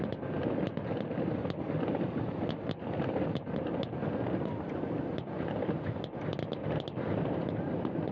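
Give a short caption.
Fireworks display going off.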